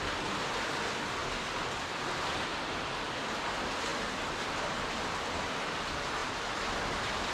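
Underground cave river flowing: a steady, unbroken rush of water.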